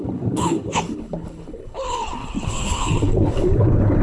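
A newborn baby crying in a few short wailing cries, over a low rumbling background that grows louder near the end.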